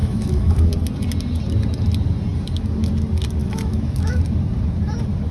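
Steady low rumble of a car's interior, with scattered small crinkles and clicks from handling a foil-wrapped KitKat bar.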